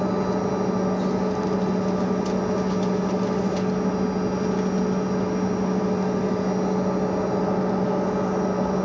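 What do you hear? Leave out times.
Bombardier CRJ200 regional jet's rear-mounted turbofan engines idling steadily, heard inside the cabin as a constant hum with several steady whining tones over a rush of air.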